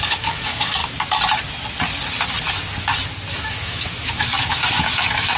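A metal spoon stirring and beating thick egg and gram-flour batter in a stainless steel bowl, with irregular light clicks and scrapes of spoon against steel.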